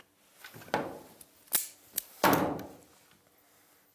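A few knocks and sharp clicks as a revolver is handled on a wooden table. The loudest knock comes about two and a half seconds in.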